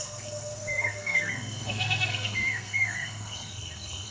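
Goat mating sounds: a low, pulsing, rumbling bleat about two seconds in. Short high two-note chirps repeat about every second and a half and are the loudest thing.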